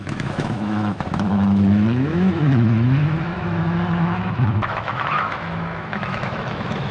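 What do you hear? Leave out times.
Rally cars racing past one after another, engines revving up and down through gear changes.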